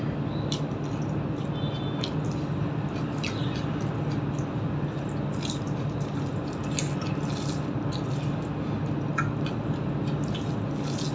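Fingers mixing and squeezing rice with curry on a steel plate: scattered small wet squelches and clicks, over a steady low hum.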